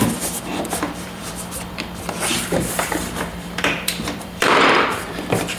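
Plastic retaining clips of a Tesla Model 3 door trim panel popping loose as the panel is pulled off the door by hand. There are scattered clicks and creaks, then one loud sharp snap about three-quarters of the way through.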